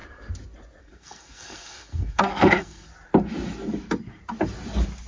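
Bungee cord being stretched and hooked over a portable fridge's lid: rubbing and handling noises, with a sharp knock a little over three seconds in.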